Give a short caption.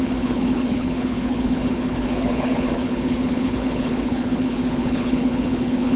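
Large engine lathe running at low spindle speed, a steady hum from its motor and gear drive with one strong low tone, while its chuck slowly turns to twist an aluminum extrusion.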